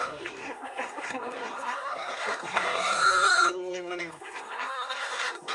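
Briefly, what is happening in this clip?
A mixed barnyard flock of chickens clucking and calling continually, many birds overlapping.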